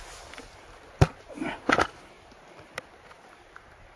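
A few scattered sharp clicks and knocks, the loudest about a second in, with two more around two seconds in and one near three seconds.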